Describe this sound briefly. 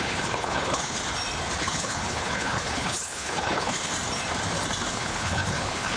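Autorack cars of a long freight train rolling past close by at speed: a steady, loud noise of steel wheels running on the rails.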